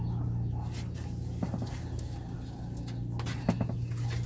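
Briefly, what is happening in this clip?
A steady low hum with a few scattered light clicks and taps.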